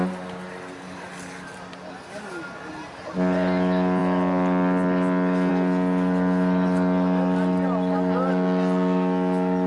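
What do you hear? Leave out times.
MSC Seashore cruise ship's whistle sounding a deep, steady horn of several tones at once.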